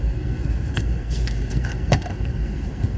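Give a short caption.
Plastic CD jewel case, discs and paper booklet being handled: scattered soft clicks of the plastic case and rustles of paper.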